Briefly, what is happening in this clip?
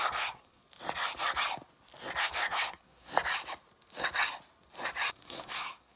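Chef's knife cutting raw bacon on a wooden cutting board.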